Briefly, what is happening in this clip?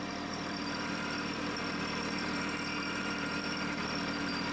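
TYM T264 compact tractor's diesel engine running at a steady speed while the tractor creeps slowly along, pulling a seed planter.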